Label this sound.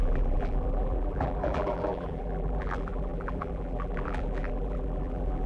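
plastic tub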